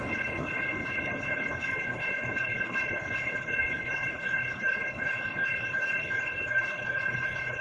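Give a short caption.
Railroad grade-crossing bell ringing in fast, even strokes.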